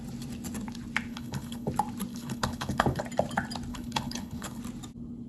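A wire whisk beating egg yolks and grated cheese in a glass bowl: quick, irregular clicks and taps of the metal wires against the glass. The clicks stop about five seconds in.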